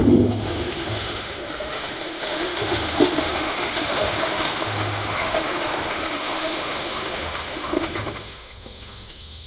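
Vintage Crane commercial toilet with a flushometer valve flushing: a sudden rush of water starts just after the beginning, runs strong and steady for about eight seconds, then dies down. A sharp click comes near the end.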